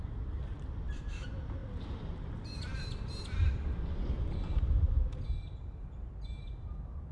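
Birds calling in about four short, high bursts, over a steady low rumble.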